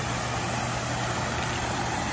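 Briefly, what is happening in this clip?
Steady low mechanical hum over an even rushing noise.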